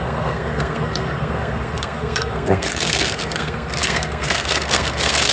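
Thin plastic bag crinkling and rustling in repeated bursts from about halfway through, over a steady low hum, with a few light clicks just before.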